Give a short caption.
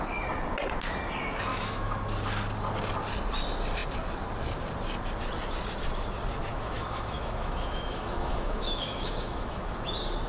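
Outdoor background noise with faint bird chirps, while raw beef slices are handled and seasoned on a wooden table. A few sharp knocks stand out.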